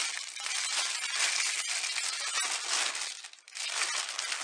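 Clear plastic sleeve of bagged diamond-painting drills crinkling as it is handled and turned in the hands, with a brief pause about three and a half seconds in.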